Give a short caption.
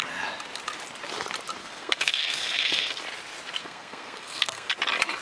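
Scrambling over sandstone through dry brush: a run of sharp clicks and knocks of a trekking pole and boots on rock.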